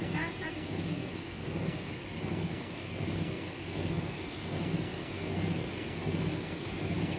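Meltblown fabric production line running: a steady, loud roar of machinery and rushing air, with a low throb that pulses about one and a half times a second.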